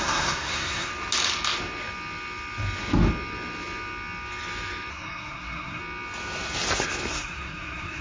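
Handling of tools and wood strips on a wooden floor while a cordless drill is picked up and positioned: a light knock about a second in, a heavier thump about three seconds in, and a soft rustle near the end, over a steady faint electrical hum. The drill itself does not run.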